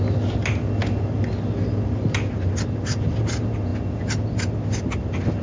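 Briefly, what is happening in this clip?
Click-type torque wrench on the fuel pump mounting bolts.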